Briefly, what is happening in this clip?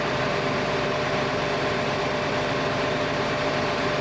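Case IH 2388 combine's diesel engine idling steadily, a constant mechanical hum with several steady tones.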